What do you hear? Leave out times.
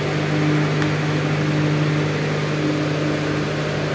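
Steady low electrical hum over an even background hiss, with a faint click or two.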